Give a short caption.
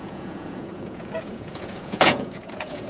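Steady vehicle engine and road noise heard from inside a moving vehicle's cab.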